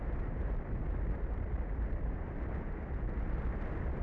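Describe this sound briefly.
Strong wind buffeting an outdoor microphone: a loud, steady rumbling noise with no breaks.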